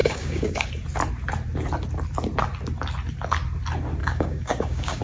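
Golden retriever puppy chewing pieces of cooked chicken: a run of irregular wet smacking and clicking mouth sounds, several a second.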